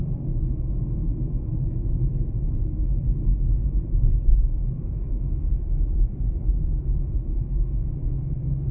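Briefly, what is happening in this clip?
Steady low rumble of a Mazda 3 being driven: road and engine noise, with a few faint clicks.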